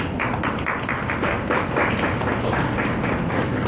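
A small audience applauding: distinct, irregular hand claps, strongest in the first couple of seconds and thinning out towards the end.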